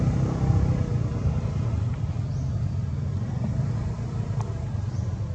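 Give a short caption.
Steady low outdoor background rumble, like distant road traffic.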